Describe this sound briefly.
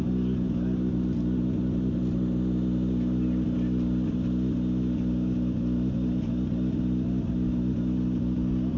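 A vehicle engine idling steadily, a loud unchanging drone with no revving.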